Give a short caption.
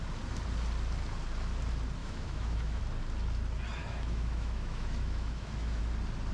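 Squall wind and rain.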